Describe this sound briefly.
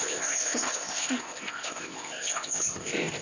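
Mysore bajji fritters deep-frying in hot oil, the oil sizzling with small irregular pops and crackles.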